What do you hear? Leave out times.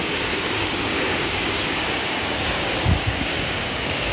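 Steady rushing water, an even hiss with no let-up, growing slightly louder.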